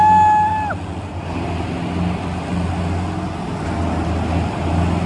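Diesel tractor engines running with a steady low drone. It opens with a loud, high, held tone lasting just under a second that rises at the start and drops away at the end.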